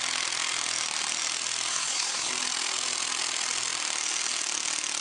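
Ridgid cordless impact driver running steadily under load as it drives a Tapcon concrete screw through a steel post bracket's base plate into concrete, tightening it down.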